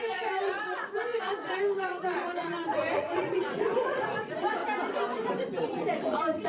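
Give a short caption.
Several people talking at once in a large room: overlapping crowd chatter with no single clear voice.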